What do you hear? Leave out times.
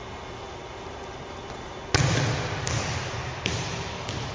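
A volleyball smacking and bouncing in a hardwood-floored gymnasium.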